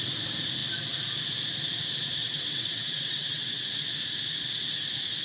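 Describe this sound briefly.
Steady high-pitched droning of insects, unbroken throughout, with a low steady rumble underneath.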